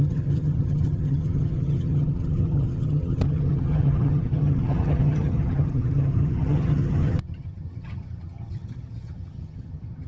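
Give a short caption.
Steady low rumble of a road vehicle's engine and tyres heard from inside the cabin while driving.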